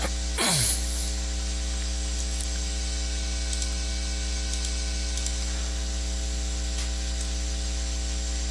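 Steady electrical mains hum with faint hiss in the recording. About half a second in, one short, louder sound sweeps down in pitch.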